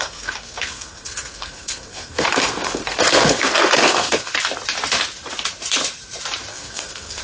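Plastic noodle packet crinkling and crackling as it is handled in the hands, in irregular faint crackles that are busiest around the middle.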